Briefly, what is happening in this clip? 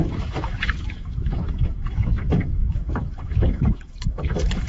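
Water lapping and slapping against the side of a small wooden boat, with wind rumbling on the microphone and irregular small knocks and clicks.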